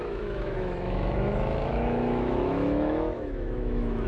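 Chevrolet Camaro engine revving hard while it spins its rear tyres in a burnout, the pitch climbing and falling as the throttle is worked, with a rough hiss under it.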